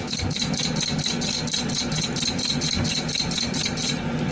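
A hand-held vegetable slicer shaving a cucumber into thin slices, in quick, even strokes of about five a second, with a brief pause near the end.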